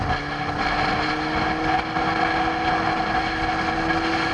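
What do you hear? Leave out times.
Motorcycle engine running at cruising speed, with wind and road noise, heard from a camera on the bike. The engine note drifts slowly down and up with speed.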